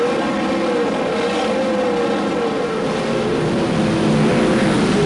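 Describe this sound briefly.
Winged sprintcars' V8 engines running hard around a dirt oval, their pitch wavering up and down as the cars throttle through the turns.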